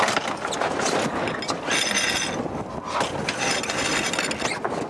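Sailboat sheet winch turning with its pawls clicking rapidly as a sheet is hauled in. It comes in two runs, about two seconds in and again from about three to nearly five seconds, over wind noise.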